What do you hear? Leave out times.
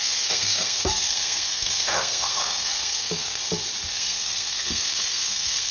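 Sliced onions frying in butter in a pan, a steady sizzle, with several light clinks and knocks of utensils scattered through it.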